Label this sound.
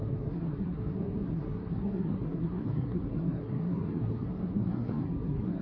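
car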